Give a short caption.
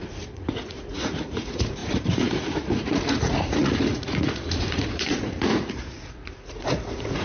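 Packing tape being torn from a cardboard box and its flaps pulled open by hand.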